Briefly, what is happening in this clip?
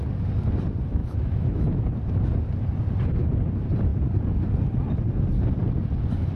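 Wind buffeting the camera microphone: a loud, steady low rumble that swells and falls throughout.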